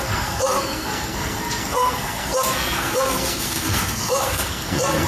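An animal's short, sharp calls, repeated about seven times at irregular gaps, each lasting a fraction of a second.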